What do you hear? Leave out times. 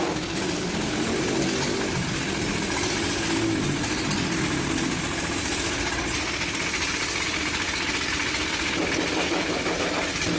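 Compressed-air paint spray gun hissing over a steady, engine-like machine drone.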